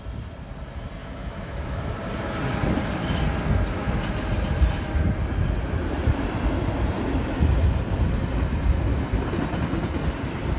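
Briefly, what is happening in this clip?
A train passing close by on the track.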